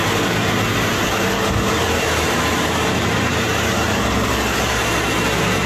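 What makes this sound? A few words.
vacuum cleaner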